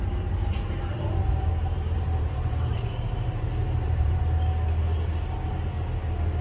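Cross-river ferry's engine running steadily while moored at the pier: a continuous low rumble with a constant hum above it.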